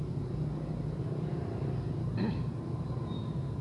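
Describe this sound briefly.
Steady low rumble of a running motor.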